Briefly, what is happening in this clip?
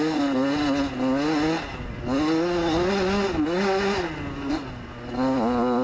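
Yamaha YZ80 two-stroke single-cylinder engine revving up and down as the bike is ridden hard.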